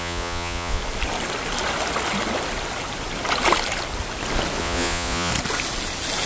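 Steady rush of river water flowing around a wading angler, with a few brief faint noises over it.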